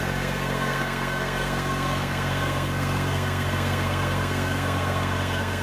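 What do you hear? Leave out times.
Kubota BX2660 sub-compact tractor's three-cylinder diesel running steadily at part throttle under load, pulling a box blade that is cutting into the soil. A steady high whine sits over the engine note.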